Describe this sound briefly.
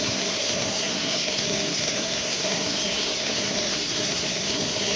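CNC vertical machining center running as it mills socket pockets into a stainless steel roll: a steady machine whine over a constant hiss, even throughout.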